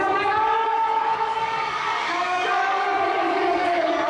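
Track-meet spectators shouting and cheering, many voices overlapping in long, drawn-out yells.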